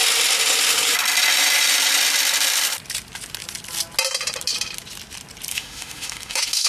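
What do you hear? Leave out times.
River snails poured from a plastic bucket into a glass tank.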